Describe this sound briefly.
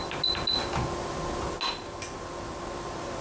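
Button presses on a benchtop signal generator's keypad.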